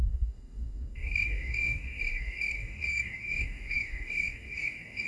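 A cricket chirping steadily at about two to three chirps a second, starting a little over half a second in. Under it are low handling rumbles and a few soft thumps.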